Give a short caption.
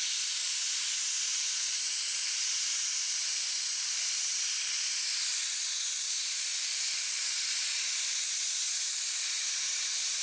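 Steam locomotive venting steam in a loud, steady hiss that bursts on suddenly and holds without a break, with no exhaust chuffs.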